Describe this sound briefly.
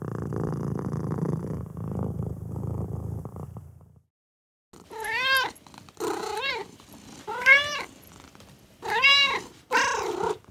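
Cat purring in long stretches broken by short pauses.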